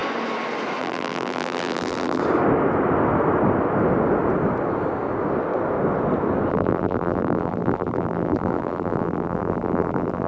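Airbus A380's four turbofan engines at takeoff power as the airliner climbs overhead. A whine with a slightly falling tone comes first; about two seconds in, the hiss drops away and a loud, deep rumble takes over as the aircraft passes and climbs away, fading only slowly.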